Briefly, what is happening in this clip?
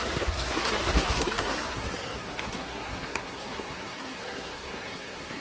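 Creek water running, a steady rushing sound of a stream flowing over rocks, broken now and then by low thumps of wind on the microphone.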